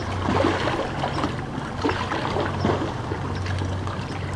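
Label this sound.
sea waves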